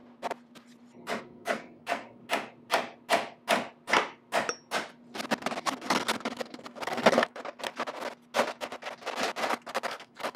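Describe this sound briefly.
Sheet-steel patch panel being hammer-formed over a wooden form.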